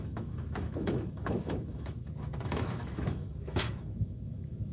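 Aluminium and stainless-steel collapsible dog cage being handled: short scrapes and knocks of its floor tray in the frame, with one sharp click about four seconds in.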